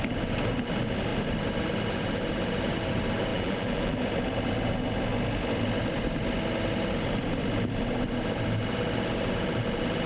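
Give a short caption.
Case CX39B mini excavator's diesel engine running steadily, heard up close from on the machine.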